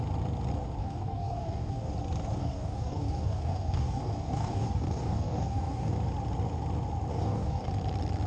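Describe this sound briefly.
Motorcycle engine running under way in a group ride, with a steady rush of wind noise.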